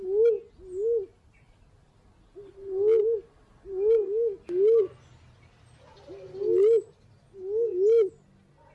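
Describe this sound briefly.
Fruit dove (punai walik) cooing: short low notes that each rise and fall, given in quick runs of two to four and repeated over and over, as a lure call.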